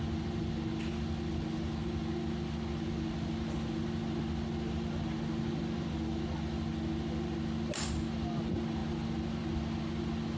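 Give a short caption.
Golf club striking a ball off a driving-range mat.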